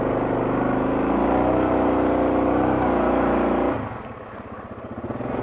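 Quad bike (ATV) engine running under throttle, its note rising about a second in, easing off about three and a half seconds in, then picking up again near the end.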